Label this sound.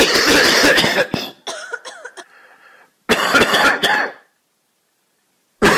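cough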